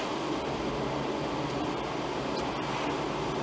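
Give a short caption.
Steady road and tyre noise of a car driving on wet pavement, heard from inside through a dashcam's microphone.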